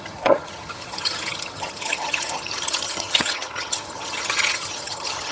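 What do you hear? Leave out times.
Raw bison meat cubes being mixed by hand in a stainless steel tray: soft wet squelches and slaps of meat against the metal.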